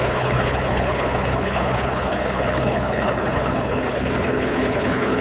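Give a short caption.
Tractor engine idling steadily.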